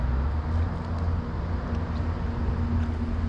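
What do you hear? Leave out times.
Steady rumble of road traffic with a faint, even low hum, and a few faint ticks on top.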